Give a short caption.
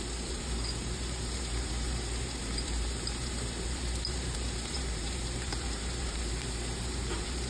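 Sliced red onions frying in oil in a stainless steel pot, sizzling steadily while a wooden spatula scrapes and stirs them.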